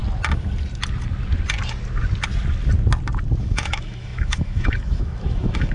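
Wind buffeting the microphone in a steady low rumble, over water lapping against a kayak hull. About a dozen sharp clicks and knocks of gear being handled on the kayak are scattered through it.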